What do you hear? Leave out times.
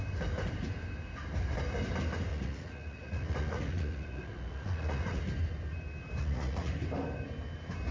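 Intermodal container freight train passing close by at speed.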